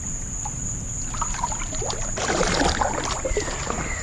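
Canoe paddle strokes in the creek water beside a kayak: small splashes and drips, busiest about midway, over a low rumble.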